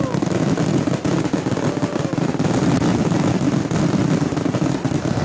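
Fireworks display going off in a dense, continuous barrage of bangs and crackle, with a couple of short falling whistles near the start and about one and a half seconds in.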